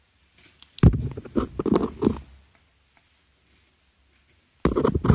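African grey parrot making low, throaty vocal sounds in two bursts, one about half a second in lasting a second and a half, and another starting near the end.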